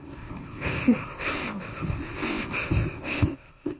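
Dogo Argentino puppy squirming on his back, making a run of breathy huffs with low grunts, about four of them a second or so apart, with a sharp tap near the end.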